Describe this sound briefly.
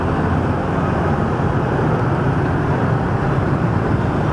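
Dense street traffic of motorbikes and a bus, heard from among the moving traffic: a steady engine and road rumble with wind.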